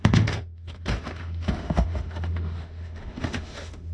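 Parts being handled on a plywood workbench: a paper manual and plastic-bagged tool parts are picked up, shuffled and set down, with several light knocks and clatters.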